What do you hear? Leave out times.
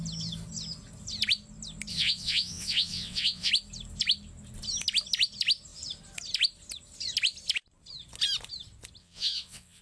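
Bar-winged prinia (ciblek) calling: rapid series of high chirps that sweep downward.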